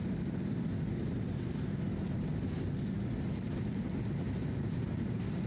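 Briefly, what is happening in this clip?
Steady rumble of a jet airliner's engines and rolling wheels heard from inside the cabin as the plane moves along the runway.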